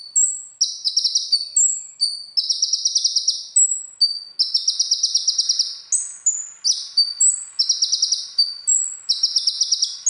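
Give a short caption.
Male kolibri ninja (Van Hasselt's sunbird) singing.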